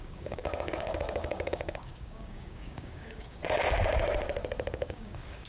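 Kitten purring: a rapid, even rattle in two spells of about a second and a half each, with a single sharp click near the end.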